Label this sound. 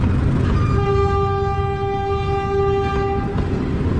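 train horn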